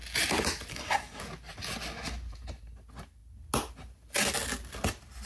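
Scissors cutting through a cardboard box flap: several sharp snips and crunches of cardboard, with a brief pause in the middle.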